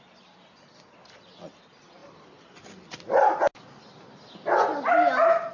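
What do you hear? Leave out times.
A dog barking.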